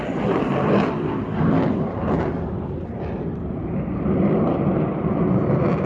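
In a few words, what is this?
jet aircraft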